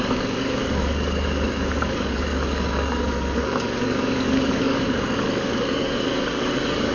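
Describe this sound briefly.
Motorcycle engine running at low speed on a gravel road, with a steady rush of tyre and wind noise.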